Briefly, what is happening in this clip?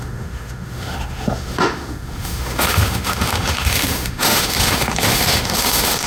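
Clear plastic wrapping crinkling and rustling as it is handled and pulled off a pair of sunglasses.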